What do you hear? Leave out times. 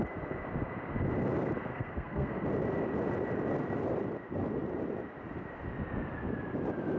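Boeing 767-300 airliner's jet engines on the runway.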